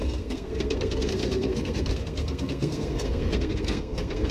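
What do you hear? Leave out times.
Log flume ride heard from aboard the boat.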